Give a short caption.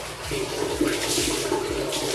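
Water running steadily and splashing in a small tiled bathroom.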